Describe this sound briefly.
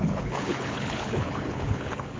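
Wind buffeting the microphone over the wash of sea water around a fishing boat.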